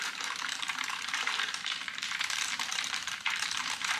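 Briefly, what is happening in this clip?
A metal spoon stirring juice and ice in an insulated Thermos tumbler: quick, continuous clinking and rattling of ice and spoon against the cup.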